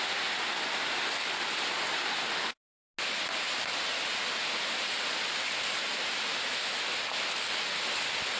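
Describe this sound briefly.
Steady rushing of flowing water, like a river below the campsite, with a few sharp knocks.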